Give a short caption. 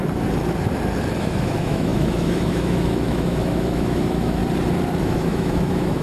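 Racing go-kart engine running hard under the driver, its pitch climbing and dropping back several times as the throttle is opened and eased, with wind rushing over the microphone.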